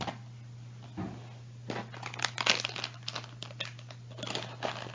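Crinkling and rustling of a small pouch being handled and rummaged through. It comes as a few scattered crackles at first, then a dense run of short, irregular crackles from about two seconds in, over a steady low hum.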